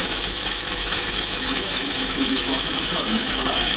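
Steady sizzling hiss with fine crackling from high-voltage equipment left running.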